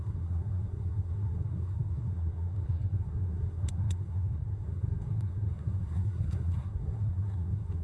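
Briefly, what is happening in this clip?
Steady low rumble of a car's engine and tyres heard from inside the cabin while driving, with a few faint clicks.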